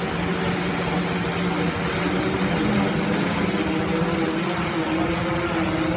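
Homemade multirotor drone hovering overhead: a steady hum of its motors and propellers, made of several held pitches that drift slightly as the motors correct, over a hiss of wind noise.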